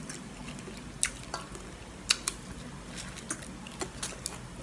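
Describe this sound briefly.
A person chewing a mouthful of instant noodles, with scattered wet clicks and smacks of the mouth and of fingers being sucked clean.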